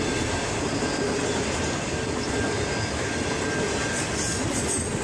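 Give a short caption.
Intermodal freight train's cars rolling past, a loud, steady noise of steel wheels on rail.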